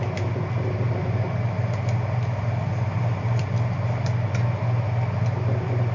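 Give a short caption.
Steady low hum of room ventilation.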